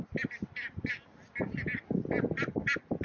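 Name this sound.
duck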